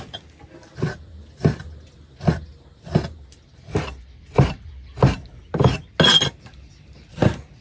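Cleaver chopping cooked pork on a round wooden chopping board. About a dozen evenly spaced chops come roughly every two-thirds of a second, each a sharp knock of the blade through the meat into the wood.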